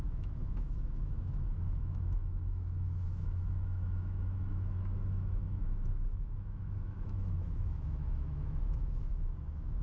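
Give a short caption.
Renault Trafic van heard from inside the cab while driving: a steady low engine and road rumble, the engine note shifting now and then, with faint scattered ticks.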